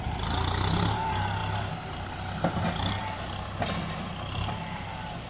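Kubota M6040SU tractor's diesel engine running under load as its front dozer blade pushes sand. The engine is louder for the first couple of seconds, and a few sharp clanks come through about midway and near the end.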